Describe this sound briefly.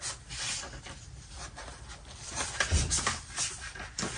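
Paper rustling as a printed instruction sheet and booklet are handled and their pages turned, in short scattered bursts.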